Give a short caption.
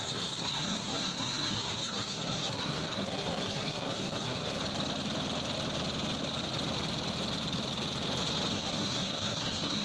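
New Holland combine harvester running while harvesting rice: engine and threshing machinery with belt-driven pulleys making a steady, loud mechanical din, with a couple of short knocks.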